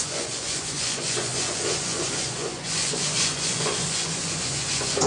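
Felt duster wiping marker writing off a whiteboard: a steady hiss of rubbing strokes that swells and fades.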